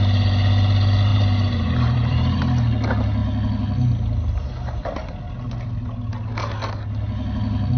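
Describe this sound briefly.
An engine running and revving up and down, standing in for a toy off-road Jeep.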